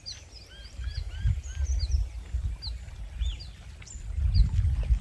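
Small birds chirping repeatedly in short high notes, with a few arched lower calls in the first two seconds, over a low rumble of wind on the microphone that swells about four and a half seconds in.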